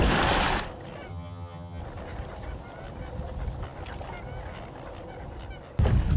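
Bass boat running at speed over choppy water with wind buffeting the microphone. It cuts off abruptly about half a second in to a much quieter stretch with faint bird calls, and the boat and wind noise return suddenly near the end.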